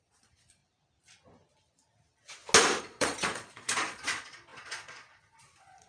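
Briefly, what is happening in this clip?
Index Titan 5 motorcycle helmet's thin plastic shell smashed hard against a solid surface.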